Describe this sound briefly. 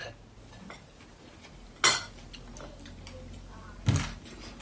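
Cutlery knocking and clinking against plates and bowls during a meal: a few separate sharp clinks.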